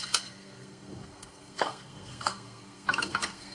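Kitchen utensils being handled around a glass mixing bowl: a few light, sharp clicks and taps, the loudest cluster near the end, over a faint steady hum.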